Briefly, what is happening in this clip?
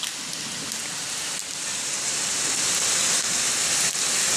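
Rain and small hail hitting the window glass and stone ledge.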